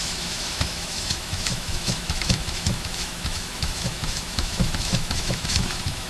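Irregular soft knocks and taps, a few a second, from hands handling things on a desk while a cleaning rag is fetched and brought to the work surface.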